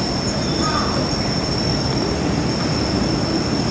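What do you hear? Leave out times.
Insects trilling in one steady, high-pitched, unbroken tone over a low outdoor rumble.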